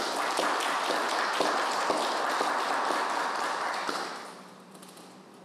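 Audience clapping after a poem, many hands together, dying away about four and a half seconds in.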